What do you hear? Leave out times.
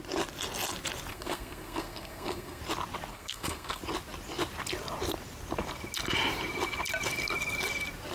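Close-up chewing of raw vegetable leaves and crispy-skinned duck larb, with many irregular crisp crunches and clicks of biting and mashing in the mouth.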